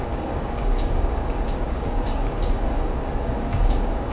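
Plastic stylus tapping on the touchscreen of a Palm IIIxe PDA: a string of faint, light, irregular taps.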